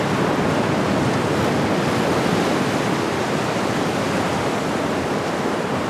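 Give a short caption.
Sea surf breaking on a beach, with wind: a steady rushing noise.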